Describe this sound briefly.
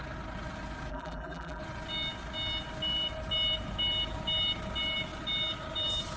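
Forklift engine running steadily while the truck carries a loaded pallet.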